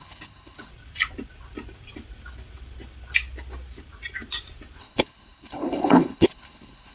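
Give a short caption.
Eating at a meal: scattered small clicks and clinks of dishes and cutlery, with chewing.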